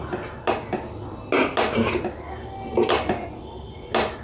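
Metal serving spoon knocking against a metal pot while cooked biryani rice is stirred and turned over: a handful of short, sharp, irregular clinks, the loudest about one and a half seconds in.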